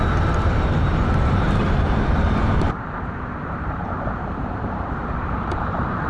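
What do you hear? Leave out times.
Road traffic noise from passing cars and trucks.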